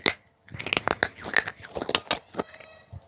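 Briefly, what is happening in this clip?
Crisp crunching and chewing of shards of broken baked-clay pot coated in white cheese, picked up close on a lapel mic. The bites and chews come in bursts with short pauses between them.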